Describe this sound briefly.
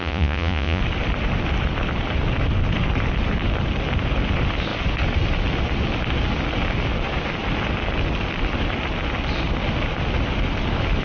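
Steady rushing noise of a bicycle ride: wind buffeting the action camera's microphone and tyres rolling on the path, with occasional small clicks from the bike.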